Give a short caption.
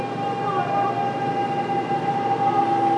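Hitachi GTO-thyristor VVVF inverter of a Fukuoka City Subway 2000 series train whining under power, heard from inside the car over the running rumble. A steady high tone holds while lower tones step and shift in pitch, and the sound grows louder, as when the train is pulling away.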